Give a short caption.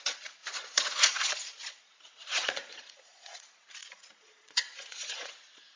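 Cardboard and foam packaging being handled while a portable blender is unboxed: an inner box slid out of its cardboard sleeve and the blender pulled from its foam insert, with irregular scraping and rustling and a few light knocks.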